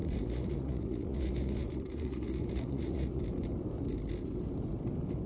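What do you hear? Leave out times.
Bicycle rolling along an unpaved dirt-and-gravel road: a steady low rush of tyre noise and wind on the microphone, with a constant scatter of small clicks and rattles from the rough surface.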